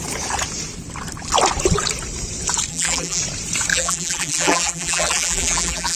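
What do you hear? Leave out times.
Wet mud and shallow muddy water sloshing and squelching in irregular bursts as the mud is dug and scooped.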